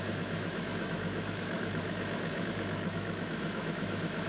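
Motorboat engine running steadily, a low even drone with the rush of the boat moving over the water.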